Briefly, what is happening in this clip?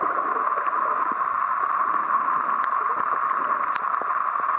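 Underwater water noise picked up by a submerged camera: a steady, muffled hiss with scattered faint clicks.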